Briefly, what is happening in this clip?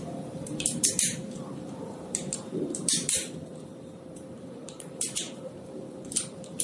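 Scattered light clicks, taps and rattles of hands working on an electric bike's handlebar: tightening the clamp screws and handling the brake levers and controls.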